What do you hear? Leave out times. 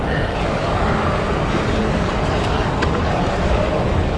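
Steady wash of water noise in an indoor swimming pool: water lapping against the pool edge close to the microphone.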